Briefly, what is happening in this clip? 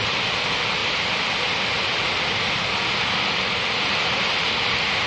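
Heavy rain pouring down steadily, a dense even hiss.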